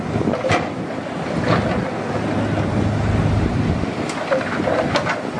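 Diesel engines of heavy earthmoving machinery running, a rough rumble that swells deeper around the middle, with a few short sharp knocks and wind noise on the microphone.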